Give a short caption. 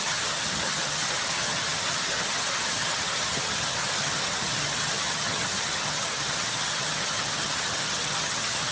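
Waterfall cascading over rock ledges into a shallow pool: a steady, unbroken rush of falling water.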